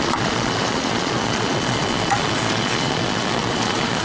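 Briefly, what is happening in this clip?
Chicken chasseur sauce bubbling steadily in a frying pan as it reduces with butter stirred in, with sharp clicks of metal tongs against the pan as the chicken pieces are turned.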